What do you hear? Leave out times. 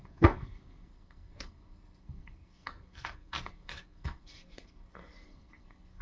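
A Wild Unknown Tarot deck being shuffled by hand, with cards snapping and ticking against each other.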